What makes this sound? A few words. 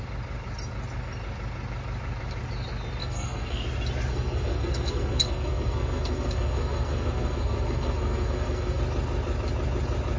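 engine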